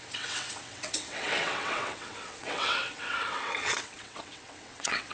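Soup slurped from a ladle: two noisy drawn-in sips about a second apart, the second with a faint rising-and-falling whistle, followed by a couple of sharp clicks.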